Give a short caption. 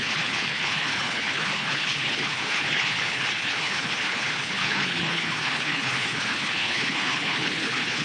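Diesel engines of an ACE 4×4 backhoe loader and a tipper truck running, the engine note shifting a little in pitch as the loader drives up with its front bucket raised, under a steady loud hiss.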